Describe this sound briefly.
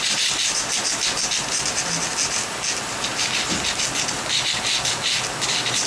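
Flat paintbrush stroking and dabbing across wet, textured watercolour paper.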